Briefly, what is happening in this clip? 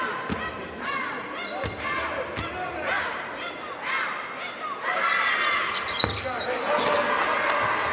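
Basketball game sound in an arena: a ball bouncing on the hardwood floor under scattered voices from players and crowd.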